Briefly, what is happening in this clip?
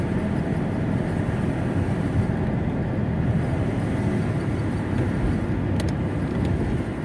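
Mercedes-Benz car driving slowly through town streets, heard from inside.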